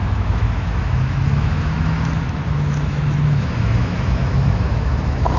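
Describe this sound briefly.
Husky gnawing on a large femur bone, its teeth giving faint clicks and scrapes on the bone. Under it runs a steady low rumble.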